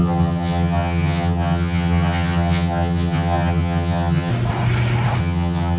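Felt-tip Sharpie marker scratching on paper in quick zigzag strokes, about two or three strokes a second, faint.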